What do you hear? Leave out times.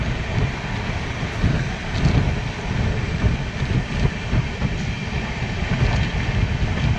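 Amrit Bharat Express passenger train running along the track: a steady low rumble of wheels and running gear, with a few faint, irregular clicks.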